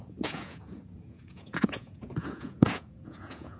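Handling noise: a few short knocks and scuffing rustles about a second apart, the loudest about two and a half seconds in.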